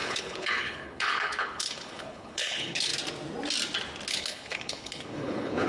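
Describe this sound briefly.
Hand socket ratchet clicking in runs as it unscrews the exhaust manifold nuts on a Toyota engine. The runs of quick clicks have short pauses between strokes.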